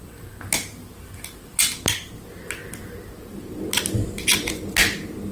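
Plastic body of a Remington beard trimmer being handled: about six scattered sharp clicks and taps, the loudest about two seconds in and about five seconds in. The trimmer's motor is not running.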